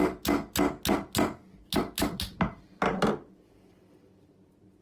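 Quick metal-on-metal taps of a small hammer on a bait-boat motor, driving the armature shaft through its new main bearing with the motor resting on a lump hammer head. About three taps a second in three short runs with brief pauses, stopping about three and a half seconds in.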